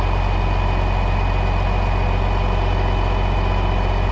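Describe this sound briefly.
Dump truck's diesel engine idling steadily while the raised dump bed is lowered.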